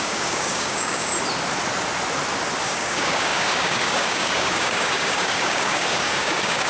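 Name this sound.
stream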